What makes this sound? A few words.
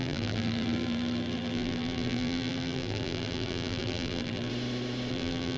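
motorcycle engine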